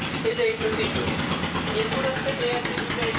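A man's voice speaking, over a steady engine-like rumble.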